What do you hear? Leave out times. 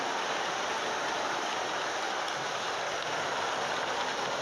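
O gauge model trains running on the layout's track: steady, even running noise of wheels on the rails, with no pause or change.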